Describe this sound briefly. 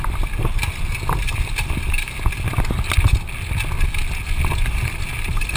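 Downhill mountain bike riding over gravel and packed dirt: tyres rumbling and crunching on loose rock, the bike rattling with sharp knocks over bumps, and wind buffeting the camera microphone.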